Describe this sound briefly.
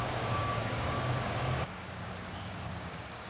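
Steady outdoor rushing noise with a reversing alarm beeping at an even pace.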